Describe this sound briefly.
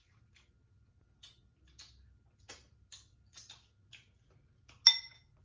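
Soft, scattered clicks of chewing and mouth smacking while eating, over a low steady hum.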